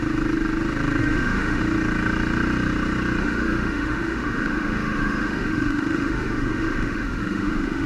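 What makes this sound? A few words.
ATV engine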